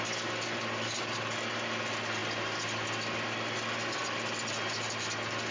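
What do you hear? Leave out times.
John Deere 8100 tractor's six-cylinder diesel running steadily under load while pulling a disk ripper through the soil.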